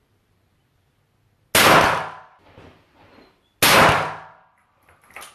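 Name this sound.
revolver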